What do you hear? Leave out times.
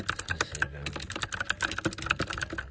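Typing on a keyboard: scattered single keystrokes.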